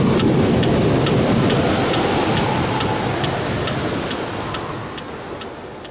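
Outro of a German dance track fading out: evenly spaced sharp ticks, a little over two a second, over a low rushing wash, the whole thing dying away steadily toward silence.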